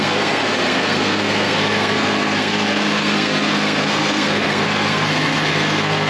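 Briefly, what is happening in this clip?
An engine running steadily at a constant speed.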